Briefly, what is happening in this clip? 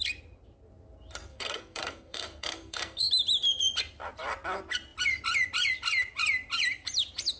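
A male Javan myna singing vigorously: rapid clicking chatter mixed with whistled notes.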